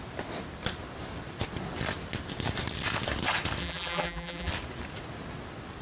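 Foil trading-card pack being torn open by hand: a quick run of crinkling rips in the middle, after a faint click about half a second in.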